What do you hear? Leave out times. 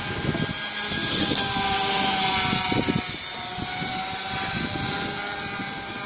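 Align T-Rex 150 micro electric RC helicopter in flight: the high whine of its brushless motors and spinning rotor, sagging in pitch and recovering as the blades load up in manoeuvres.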